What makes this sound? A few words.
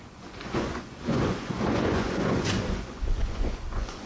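bedding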